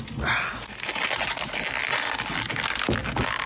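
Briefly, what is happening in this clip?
Plastic shrink-wrap crinkling and tearing as a single serving is pulled out of a wrapped multipack, with a few sharp knocks.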